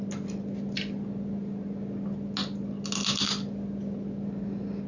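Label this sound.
crab shell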